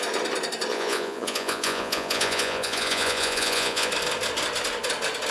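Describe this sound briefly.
Experimental live sound performance: a fast, continuous clattering rattle layered over several held drone tones, dense and unbroken.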